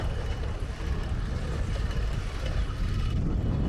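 Outdoor street ambience: a steady low rumble with a faint even hiss, no distinct events standing out.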